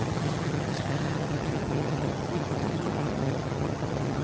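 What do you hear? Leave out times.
Floodwater rushing over a dam as a steady wash of noise.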